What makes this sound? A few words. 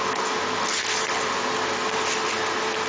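puzzle pieces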